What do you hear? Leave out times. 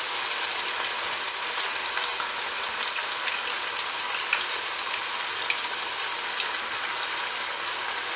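Marinated chicken pieces deep-frying in hot oil.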